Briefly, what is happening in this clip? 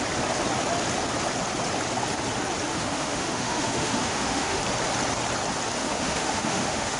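Steady rush of water running down water-park slides.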